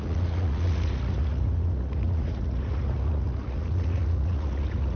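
Steady low hum of a boat's engine running on open water, with wind noise on the microphone and water around the hull.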